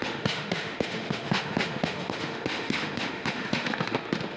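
Fireworks going off in quick succession: a dense, irregular string of sharp bangs and crackles, about four a second.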